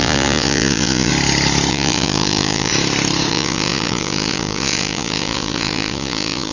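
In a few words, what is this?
vehicle engine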